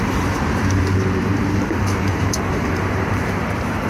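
Steady low outdoor background rumble, with a few short sharp clicks about one and a half and two and a half seconds in as an orange box cutter works at the taped flap of a cardboard shipping box.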